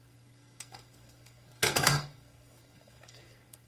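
Scissors cutting a clear plastic photo pocket: faint blade clicks about a second in, then one loud, short crunch about two seconds in.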